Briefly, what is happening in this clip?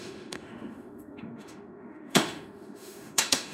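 Handling noise from a phone being carried and moved about.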